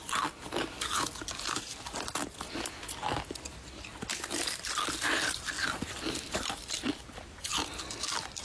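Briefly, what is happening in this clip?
Hard icicles being bitten and chewed: many sharp crunches of ice.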